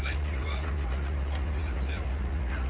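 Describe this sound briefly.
Steady low rumble filling a motorhome's cabin.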